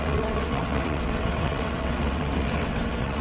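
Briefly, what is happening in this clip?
Vehicle engine running, heard from inside the cab while driving: a steady low drone with road and cabin noise.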